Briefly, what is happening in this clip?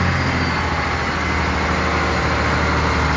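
SNCF X 73500 diesel railcar running as it approaches.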